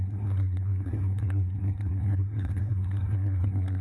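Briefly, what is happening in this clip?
Steady wind rumble and road vibration picked up by a seat-post-mounted GoPro Hero 2 on a moving bicycle: a loud low drone with frequent small knocks and rattles.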